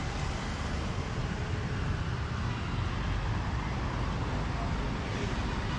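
Steady street traffic noise from passing vehicles, with no single event standing out.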